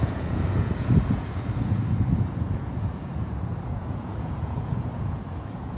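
Street traffic noise: a car driving past across the cobbled square, with wind rumbling on the microphone.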